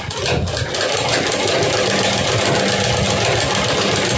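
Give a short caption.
Black Sandeep sewing machine stitching at a steady, fast pace: an even run of rapid needle strokes.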